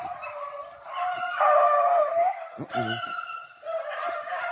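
A dog baying in long drawn-out howling notes while chasing a cottontail rabbit, loudest about two seconds in. A short, lower-pitched call comes about three seconds in.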